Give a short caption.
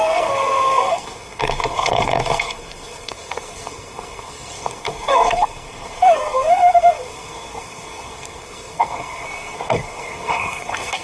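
Canoe being readied and pushed off through shallow reedy water.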